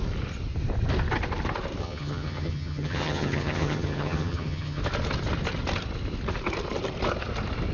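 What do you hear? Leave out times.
Trek Session 29er downhill mountain bike being ridden fast down a trail, heard through wind rumbling on a chest-mounted action camera's microphone, with irregular knocks and rattles from the bike over the rough ground.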